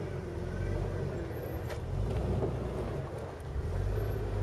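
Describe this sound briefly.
Jeep engine running at low speed as the Jeep crawls over a dirt trench, its low rumble rising and falling with the throttle.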